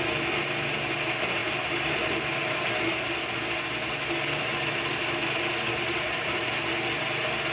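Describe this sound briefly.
Greenlee 1346 6-by-9-inch horizontal metal-cutting bandsaw running steadily on its single-phase 110-volt motor, the blade sawing down through a metal tube in the vise. A steady motor hum lies under the rasp of the cut.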